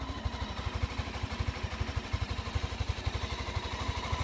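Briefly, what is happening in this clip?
Honda XL 600LM's air-cooled single-cylinder four-stroke engine idling steadily, a bike with its original, never-overhauled engine, just after a cold start.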